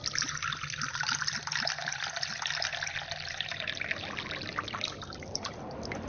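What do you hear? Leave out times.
Amber liquor poured from a bottle into a glass brandy snifter: a steady, splashing trickle of liquid into the glass.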